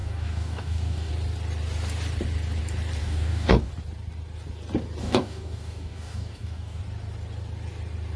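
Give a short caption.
Kia Sportage turbo-diesel engine idling with a steady low hum.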